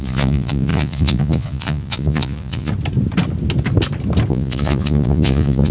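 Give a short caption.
Bait being pounded.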